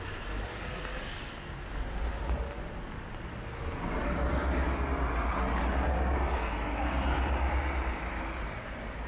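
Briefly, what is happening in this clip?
City street traffic: a steady hum of cars.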